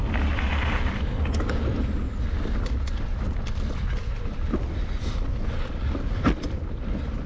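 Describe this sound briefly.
Wind rumbling steadily on the microphone of a camera carried on a mountain bike ride, with frequent clicks and rattles from the bike.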